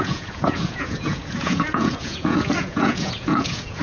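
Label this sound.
animal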